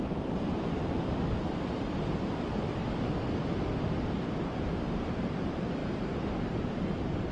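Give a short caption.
Ocean surf washing onto the shore as a steady, rushing noise that swells and eases slowly.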